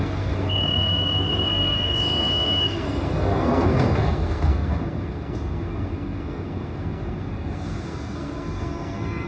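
London Underground 1992 Tube Stock train at a platform. A steady high door-closing warning tone sounds for about two seconds, the doors slide shut with a knock about four and a half seconds in, and air hisses. Near the end a rising whine begins as the train starts to pull away.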